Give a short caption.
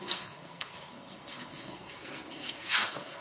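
Sheet of origami paper being folded by hand.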